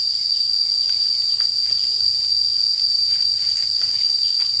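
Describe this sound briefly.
Steady high-pitched drone of insects, unbroken throughout. A few sharp clicks cut through it.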